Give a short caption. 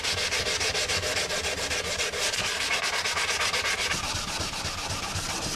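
Hand wet sanding of a primed motorcycle fairing panel with 600-grit paper: a continuous scratchy rubbing in rapid short back-and-forth strokes as the primer is smoothed before paint.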